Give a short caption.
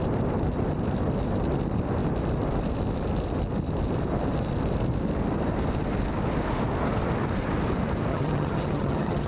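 Ride noise picked up by a bicycle-mounted camera: wind rushing over the microphone and tyres running on wet tarmac, with some rattle from the bike.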